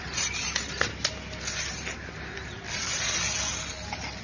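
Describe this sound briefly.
A long green leaf torn lengthwise by hand, its blade stripped from the midrib.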